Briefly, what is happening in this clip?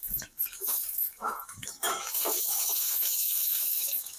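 Sliced onions and dried red chillies frying in hot oil in a steel pan for a tempering, with a metal spatula clinking and scraping as they are stirred.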